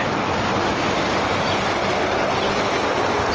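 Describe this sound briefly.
Steady outdoor wind noise under a dark storm sky.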